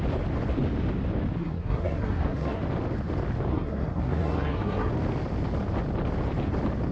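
Steady wind buffeting the microphone, over the road noise of a car driving at speed on an expressway.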